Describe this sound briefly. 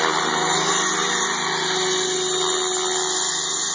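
MSH Protos 500 electric RC helicopter in flight: its brushless motor and main gear whine steadily with the hum of the spinning rotor blades.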